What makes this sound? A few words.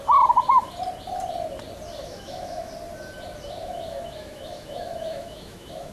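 zebra dove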